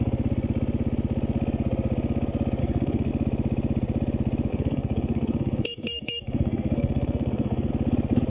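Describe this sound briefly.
Off-road dirt bike engine running steadily as it is ridden along a trail.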